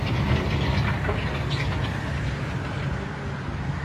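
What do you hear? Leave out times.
Diesel engines of heavy earthmoving machinery running steadily.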